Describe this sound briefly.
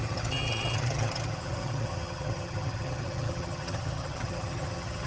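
Diesel engines of a JCB 3DX backhoe loader and a Mahindra 275 DI tractor running steadily while soil is loaded into the tractor's trolley.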